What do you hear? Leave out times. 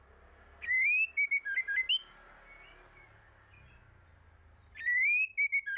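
White-rumped shama singing.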